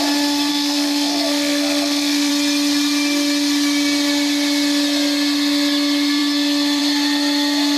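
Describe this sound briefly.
CNC router spindle running with a steady whine while its bit cuts a groove into MDF. Fainter tones rise and fall underneath.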